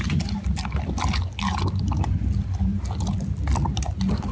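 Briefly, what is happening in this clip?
Dog eating wet canned dog food from a stainless steel bowl: faint, irregular chewing, licking and smacking clicks.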